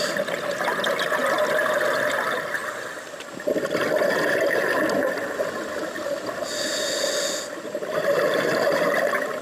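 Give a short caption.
Scuba diver breathing through a regulator underwater.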